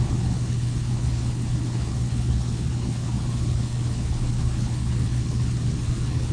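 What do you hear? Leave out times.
Room tone: a steady low hum with a faint hiss, unchanging throughout.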